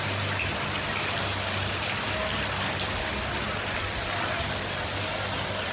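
Steady outdoor background noise: an even hiss with a low hum underneath, with no single clear source standing out.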